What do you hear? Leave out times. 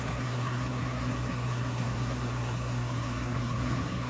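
Diesel engines and silage-handling machinery running steadily as a walking-floor trailer unloads silage into a bagging machine, with a skid steer working alongside.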